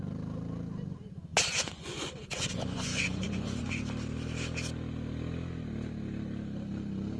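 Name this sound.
ATV engine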